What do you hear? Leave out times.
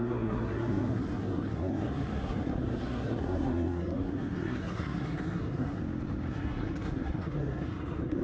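Motocross bike engine heard from the rider's helmet, revving up and dropping back over and over as the rider accelerates, shifts and rolls off around the track, with a steady rush of wind noise.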